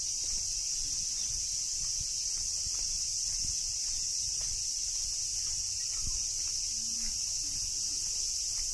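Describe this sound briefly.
Steady, high-pitched drone of an insect chorus, with the faint irregular footsteps of someone walking on a stone-paved path beneath it.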